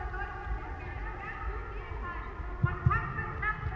Tiergarten, Berlin, Deutschland - distant sounds from anti TTIP demonstration
distant sounds from the big anti TTIP demonstration, 200000+ people on the streets. heard from a distant place within Tiergarten park.
(Sony PCM D50, Primo EM172)